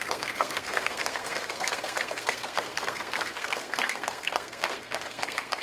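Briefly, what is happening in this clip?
A large audience of schoolchildren applauding.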